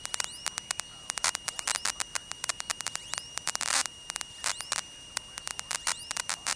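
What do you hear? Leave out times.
Cessna 172 headset intercom and radio audio with no one transmitting: a low hiss with irregular crackling clicks over a steady high-pitched whine.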